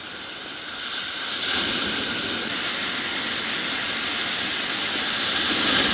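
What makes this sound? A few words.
ocean waves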